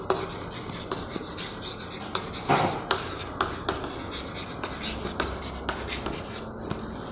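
Chalk writing on a chalkboard: faint tapping and scratching as letters are written, with one longer scratching stroke near the end.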